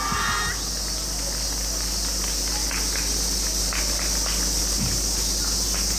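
Cicadas buzzing, a steady, high-pitched chorus that slowly grows louder, with a few sharp clicks around the middle.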